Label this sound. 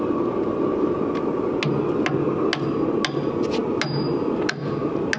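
hammer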